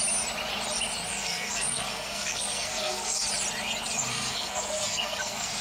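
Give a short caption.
A flock of songbirds calling together: many short, falling whistles and chirps overlapping continuously. A faint steady low hum runs underneath.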